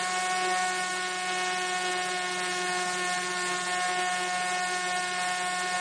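Parrot Disco drone's electric motor and propeller whining at a steady pitch in cruise, with a rush of airflow over it, heard from the camera mounted on the airframe.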